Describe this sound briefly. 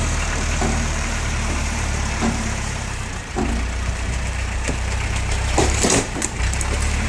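Tractor engine running under load as its loader pushes into a wooden shed, its pitch rising and falling.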